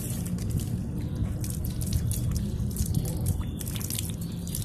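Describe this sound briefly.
Water dripping and splashing on wet concrete while a wet cat's fur is rubbed down by hand.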